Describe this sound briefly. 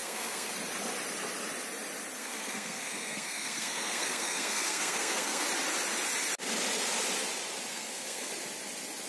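Sea surf washing in over a rocky shoreline: a continuous rush of water that swells louder a few times and ebbs again.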